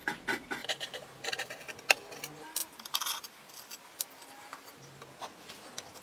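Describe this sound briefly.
Clicks, taps and scrapes of metal parts being handled and pried apart while an old electric clothes iron is dismantled by hand.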